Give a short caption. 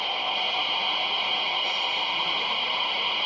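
Loksound 4.0 sound decoder in an LS Models BR 101 electric locomotive model, playing its standstill sound through the model's small speaker: a steady, even hiss.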